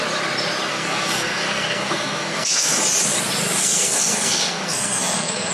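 Birds chirping: a sudden burst of high, quick calls about two and a half seconds in, lasting about two seconds, then a thin high whistle near the end, over a steady background hiss.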